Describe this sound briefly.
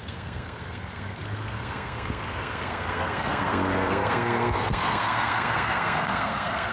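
A car passing on the wet street.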